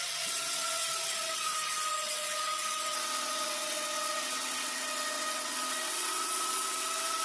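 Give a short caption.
Makita trim router running at full speed, flush-trimming the overhanging edge of wood-grain HPL laminate on plywood.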